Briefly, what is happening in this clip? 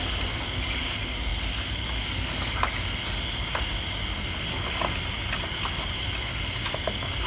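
A steady chorus of night insects chirping in a fast, even pulse, over a low background rumble.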